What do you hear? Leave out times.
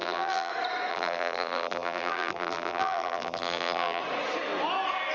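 Basketball bouncing on a gym's hardwood floor during play, with indistinct voices of players and spectators echoing in the large hall.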